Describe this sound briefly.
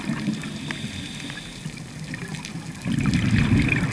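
Scuba regulator exhaust heard underwater.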